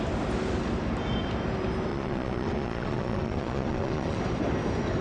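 Steady low rumble of a large cruise ship's open-deck ambience, with a faint steady hum of machinery underneath.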